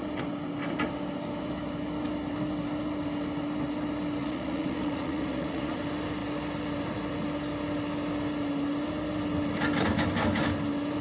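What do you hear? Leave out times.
Hyundai 140 excavator's diesel engine and hydraulics running steadily under load, with a constant hum, as it digs and swings.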